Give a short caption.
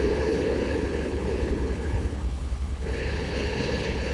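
A person breathing slowly and deeply in sleep, close to the microphone.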